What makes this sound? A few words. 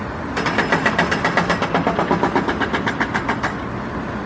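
jackhammer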